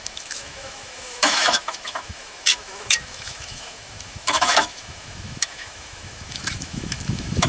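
A handful of light clinks and scrapes of a steel bowl and spoon against a ceramic bowl as sliced shallot, chili and broth are tipped onto steamed fish. The clinks are separate and short, two of them close together about two and a half seconds in.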